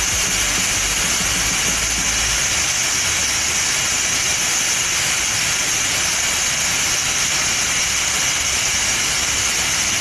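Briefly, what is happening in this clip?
Steam hissing steadily out of a Chefking electric pressure cooker's release valve while the release button on the lid is held down, venting the pressure left after cooking so the lid can be opened. The high hiss slowly grows quieter as the pressure drops.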